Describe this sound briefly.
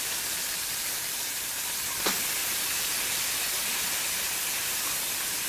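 Boiled babool pods going into hot oil and mustard seeds in an aluminium frying pan, sizzling loudly and steadily as they are stirred with a spatula.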